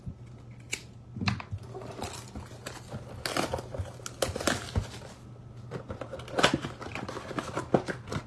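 Plastic wrap crinkling and a cardboard trading-card blaster box being torn open and handled, with irregular rustles and sharp crackles as the foil packs are pulled out of a 2022 Donruss baseball blaster.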